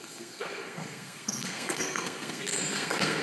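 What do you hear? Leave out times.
Basketballs bouncing and players' feet running on a gymnasium's hardwood floor, with voices in the background.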